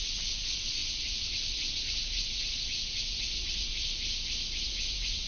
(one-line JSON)
{"title": "齋明寺, Taoyuan City - In the courtyard of the temple", "date": "2017-07-25 08:55:00", "description": "In the courtyard of the temple, Cicada and birds sound", "latitude": "24.89", "longitude": "121.27", "altitude": "185", "timezone": "Asia/Taipei"}